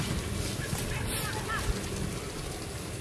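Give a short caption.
Large pot of snake soup simmering, its liquid bubbling and trickling.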